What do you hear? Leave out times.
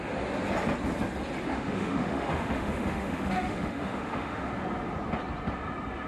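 Class 504 third-rail electric multiple unit running past close by: a steady rumble of wheels on rail with scattered knocks.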